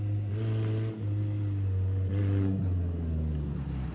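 Modified off-road 4x4's engine revving hard as it drives across loose gravel, with two throttle surges each carrying a rush of noise. The engine pitch then drops and eases off as the vehicle swings past.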